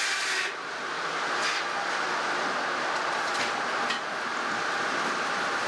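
Sawmill machinery running with a loud, steady noise as a log is fed on a conveyor toward a large circular saw. A few short high hissing bursts break through: one right at the start and several more over the next four seconds.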